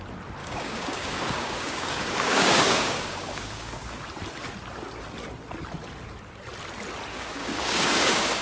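Small waves washing in shallow water at a beach, swelling up twice, about two seconds in and again near the end, over a steady low rumble.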